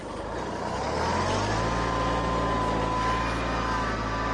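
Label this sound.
tractor engine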